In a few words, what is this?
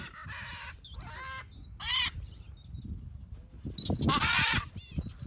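macaw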